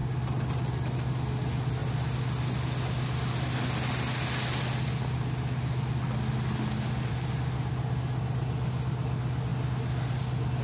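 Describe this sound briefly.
Engine of an asphalt repair truck running steadily, a constant low hum.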